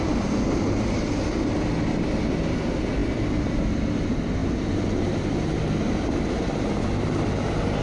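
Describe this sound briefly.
Caterpillar 972M wheel loader's six-cylinder diesel engine running as the loader drives and turns, its note rising and easing several times.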